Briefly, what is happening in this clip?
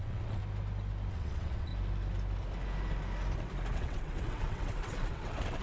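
Car engine and road noise heard from inside the moving car's cabin, a steady low rumble.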